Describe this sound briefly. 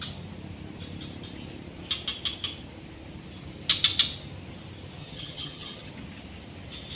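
A steady, high insect drone.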